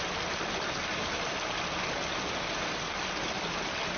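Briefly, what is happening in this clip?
Steady rain falling on a roof: an even hiss of many fine drops pattering, with no change in strength.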